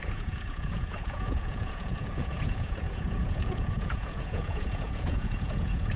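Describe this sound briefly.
Wind buffeting the microphone in an open boat: a steady low rumble with a faint even hum beneath it. A few light, sharp clicks come through here and there.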